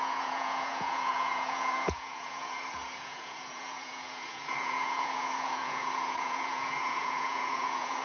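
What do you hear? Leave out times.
Small handheld travel hair dryer running steadily, blowing wet alcohol ink across a board: a whirring motor hum under rushing air.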